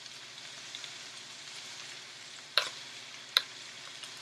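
Onions and black beans sizzling steadily in a stainless steel frying pan, with a few sharp knocks of a wooden spatula against the pan in the second half.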